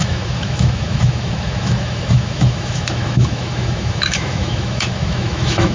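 Scattered light taps and clicks of a fine-point black pen tracing on linen laid over a paper pattern, then the pen laid down on the wooden tabletop, over a low steady hum.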